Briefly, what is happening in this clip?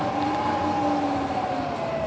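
Sur-Ron Light Bee electric dirt bike under way, its motor and drive giving a steady whine over wind and tyre noise.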